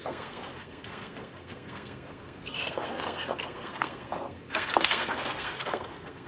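Clear plastic face shield rustling and clicking against the other shields as it is hung on a wall hook, with a burst about three seconds in and a louder one about five seconds in.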